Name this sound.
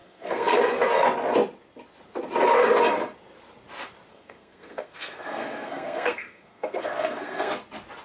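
wood rubbing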